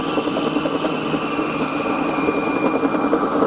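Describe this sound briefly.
Milling machine running.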